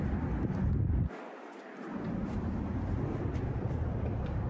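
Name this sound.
wind noise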